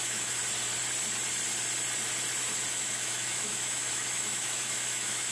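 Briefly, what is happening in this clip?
International Harvester 300 Utility tractor engine running steadily while pulling a mower.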